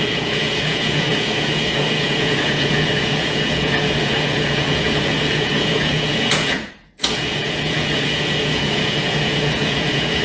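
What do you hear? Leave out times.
Food processor motor running steadily, mixing a ground almond crust with coconut oil and syrup until it sticks together.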